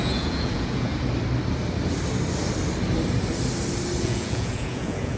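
Sydney Trains K-set double-deck electric train pulling out of the platform and gathering speed past, a steady noise of wheels on rail and traction motors.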